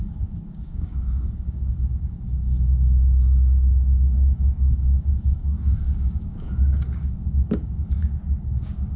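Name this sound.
rumble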